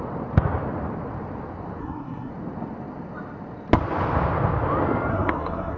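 Aerial fireworks display: a sharp shell burst under a second in and another loud one about four seconds in, with a continuous crackle and rumble between them and a couple of lighter cracks after the second.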